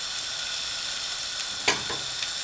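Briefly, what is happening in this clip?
Egg omelette frying in butter in a pan on high heat: a steady sizzle, with a few light ticks and scrapes of a utensil against the pan.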